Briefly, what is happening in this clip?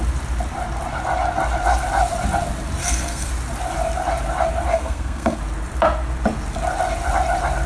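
Butter melting and sizzling in hot caramel while a bamboo spoon stirs it round a pot, scraping the pan in repeated strokes with a few sharp knocks against the pot.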